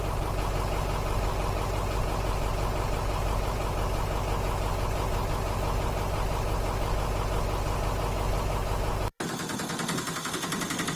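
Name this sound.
engine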